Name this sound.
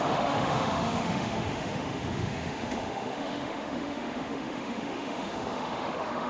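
vehicle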